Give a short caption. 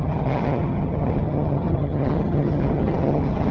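Steady, loud wind rushing over an action camera's microphone during a paraglider flight.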